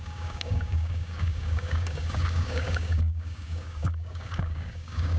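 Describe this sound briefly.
Wind buffeting a boom-mounted action camera's microphone on a fast-sailing Formula 18 catamaran, a loud steady rumble.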